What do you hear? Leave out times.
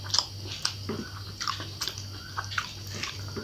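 Close-miked eating: wet mouth clicks and soft chewing of rice mixed with fried water spinach (kolmi shak), eaten by hand, with many short sharp smacks and crackles. A low steady hum runs underneath.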